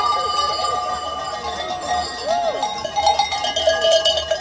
Castelo de Vide, Portugal
Chocalhada. Popular sound action were everyone uses bellsto make sounds throug the city.